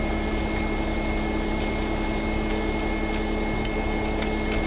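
Steady mechanical hum of the heavy wrecker running, with its hydraulic pump turning, and faint scattered clicks as a landing-gear leg is hand-cranked.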